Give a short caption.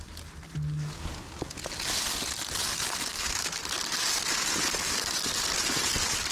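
A thin plastic garbage bag rustles and crinkles as it is handled and opened.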